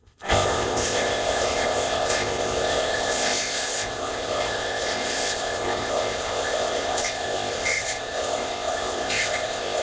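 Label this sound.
belt sander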